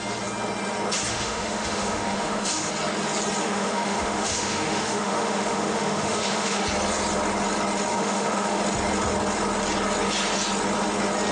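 Hydro-oxygen facial machine's pump motor running with a steady hum, with short swells of hiss every second or two.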